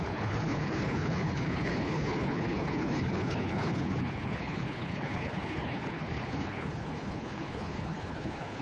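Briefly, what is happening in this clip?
Traffic on a busy city road: engines and tyres of passing motorbikes, auto-rickshaws and trucks.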